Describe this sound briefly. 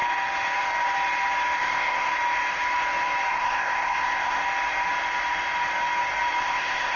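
Milling machine spindle running with a steady whine, a centre drill in its chuck.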